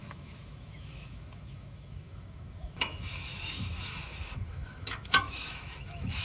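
Hand reamer cutting through the center-pin bushings in a VW bus front beam: faint rasping scrapes from about two and a half seconds in, with a few sharp clicks, the loudest about five seconds in.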